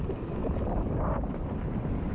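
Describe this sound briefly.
Mountain bike riding down a dirt trail: a steady rush of wind on the microphone and tyre rumble, with frequent short clatters and knocks from the bike over rough ground.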